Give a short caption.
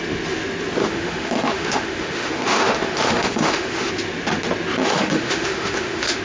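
Quick light clicks and taps of small hard plastic toy pieces being handled, in several bursts, over a steady low hum.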